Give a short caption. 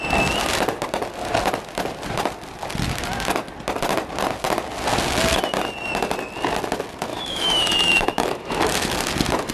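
Aerial fireworks display: a continuous run of bangs and crackles.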